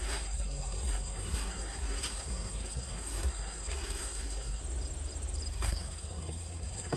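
Insects trilling steadily and high-pitched in a summer grass field, with a second insect giving short quick chirps that stop about two-thirds of the way through. Footsteps on grass sound as scattered soft clicks, over a low rumble.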